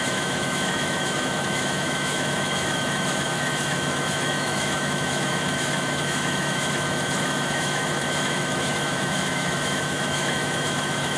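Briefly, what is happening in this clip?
Valley center-pivot irrigation system running: a steady hiss of water spraying from its sprinkler drops onto corn, with an even hum of several steady tones over it.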